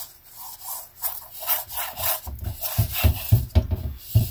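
A gloved hand smearing wet black paint across a canvas in uneven rubbing strokes, with soft low thuds. The strokes come faster from about halfway through.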